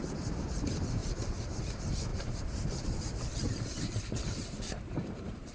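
Rubbing and scraping of a carbon fishing pole sliding back over the angler's legs and through his hands as it is shipped in to land a fish, with a few light knocks.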